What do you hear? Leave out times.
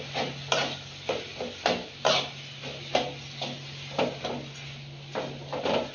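A spatula scrapes and knocks irregularly against a metal kadai while stirring mashed jackfruit seeds, onion and spices, over a faint frying sizzle.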